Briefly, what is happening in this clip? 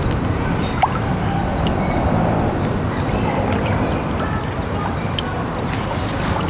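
Open-air lakeside ambience.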